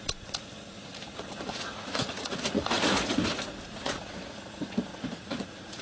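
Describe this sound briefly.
Cats scrambling over a wood-and-cardboard box with a wire-mesh top: two sharp taps.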